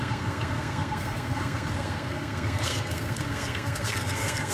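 Steady fan hum with a faint high whine. About three seconds in and again near the end come short wet slurping noises as a grilled oyster is sucked from its shell.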